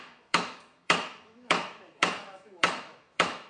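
A hammer striking wood in a steady rhythm of about two blows a second, each blow sharp with a short ringing tail.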